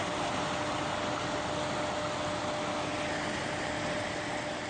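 Steady rushing of turbulent water churning past a concrete weir pier, with a faint steady hum underneath. It fades out near the end.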